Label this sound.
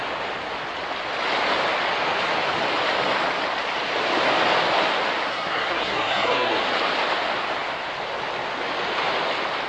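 wind and water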